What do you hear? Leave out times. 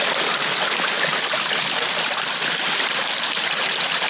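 Steady rushing of a creek running high and fast, swollen with snowmelt and rain after a thaw.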